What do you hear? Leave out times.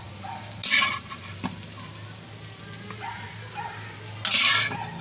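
Eggs and malunggay leaves frying in oil in a frying pan, sizzling steadily while a spatula scrapes and stirs across the pan.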